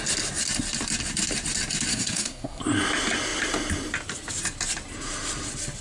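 Flat-blade screwdriver turning the screws that hold the carburettor on a four-stroke string trimmer: a string of small, irregular metal clicks and scrapes, with a short break about two and a half seconds in.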